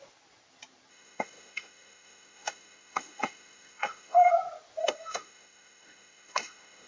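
Common grackle pecking at peanuts and seed on a plastic tabletop: about ten sharp, separate taps and clicks of its beak, irregularly spaced, with a brief low-pitched sound about halfway through.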